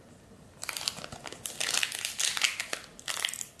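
Plastic wrapper of a Panini Mosaic basketball card pack crinkling and tearing as it is pulled open by hand. The crackling starts about a second in and runs in uneven spurts with a short lull near the end.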